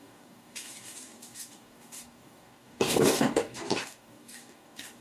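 Trading cards and plastic card sleeves being handled on a desk: light sliding and rustling, with one louder, short handling noise a little over two and a half seconds in.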